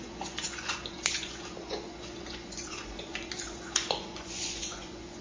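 A person chewing and biting roti pizza close to the microphone: small wet clicks and crackles scattered irregularly, over a faint steady hum.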